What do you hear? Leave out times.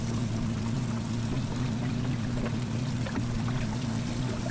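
Water sloshing and pouring as a plastic tournament weigh bag is filled from a bass boat's livewell and bass are lifted out. Scattered short knocks and a steady low hum run underneath.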